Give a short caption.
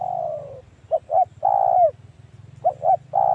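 Spotted dove (tekukur) cooing over and over, in the unusual 'neken' call style.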